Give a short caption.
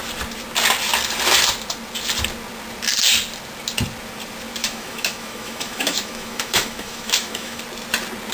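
Irregular clicks, taps and short rustles of a taped RC LiPo battery pack being taken apart by hand: cells, plastic connectors and wires handled and set down on the bench.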